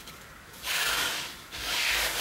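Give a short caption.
A gloved hand rubbing dusting flour across a thin rolled-out sheet of noodle dough: two soft brushing sweeps.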